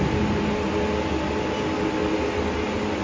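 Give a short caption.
Steady hum of an electric fan motor, with a few fixed tones over an even rushing noise.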